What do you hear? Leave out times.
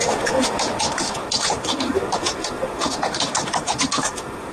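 Typing on a computer keyboard.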